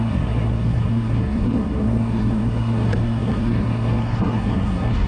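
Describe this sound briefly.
Engine of a McNeilus rear-loader garbage truck running steadily as the truck rolls slowly along, heard from the rear riding step.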